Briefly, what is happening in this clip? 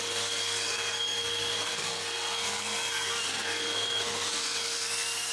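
Hoover WindTunnel upright vacuum running with its air-driven turbo brush wand attachment on a rug. Over the steady motor drone, the brush's air turbine whines, rising and falling again and again as it accelerates and decelerates with use.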